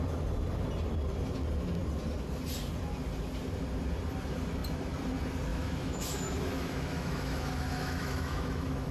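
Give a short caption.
Diesel engine of a Jelcz 120M/3 city bus running, heard from inside the bus with a deep rumble.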